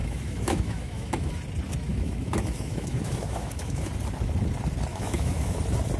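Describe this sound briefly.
A vehicle driving along a rough dirt track: a steady low rumble.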